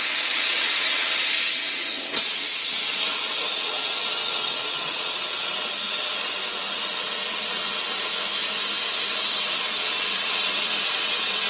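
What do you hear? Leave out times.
CNC air plasma cutter torch hissing steadily as it pierces and cuts 11 mm steel plate.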